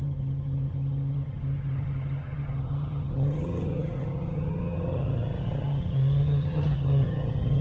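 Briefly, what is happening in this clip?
Kawasaki Z900RS Cafe's inline-four engine running steadily.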